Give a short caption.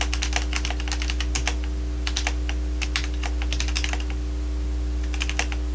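Typing on a computer keyboard.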